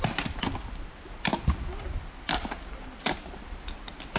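A series of about eight sharp knocks at uneven intervals, some coming in quick pairs.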